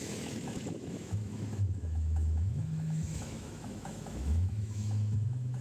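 Road noise from riding through traffic on a motorcycle: a broad rushing of engine, tyres and wind, with strong deep low tones that hold and then shift in pitch in steps several times.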